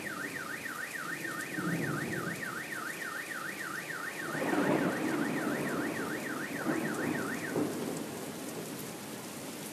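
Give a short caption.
Steady rain falling through a thunderstorm.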